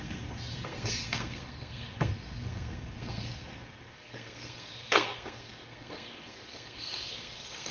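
Scattered knocks and clatter from a garden hose being handled and fed into a hot tub to drain it, the sharpest knock about halfway through. A low steady hum underneath fades out about halfway.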